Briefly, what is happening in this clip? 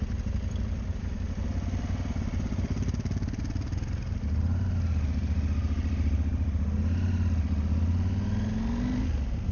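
Off-road motorcycle engine running under way, its note stepping up and down with throttle and gear changes.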